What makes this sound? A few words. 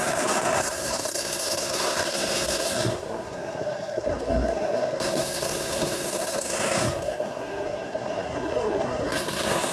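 welding arc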